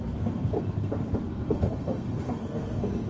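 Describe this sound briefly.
Express train coaches running along the track: a steady rumble of wheels on rail, broken by irregular short knocks and clicks from the running gear.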